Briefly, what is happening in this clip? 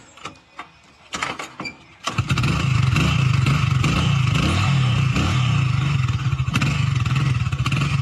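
Underbone motorcycle being started: a few knocks and clatters from starting attempts.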